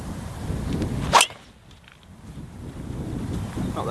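A driver striking a golf ball off the tee: one sharp crack about one and a half seconds in, the loudest sound, over low wind rumble on the microphone.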